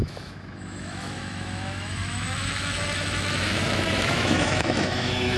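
Twin brushless electric motors and propellers of an RC PBY Catalina model spooling up to takeoff throttle: after a brief knock at the start, a whine rises in pitch and grows louder, then holds steady as the plane rolls for takeoff.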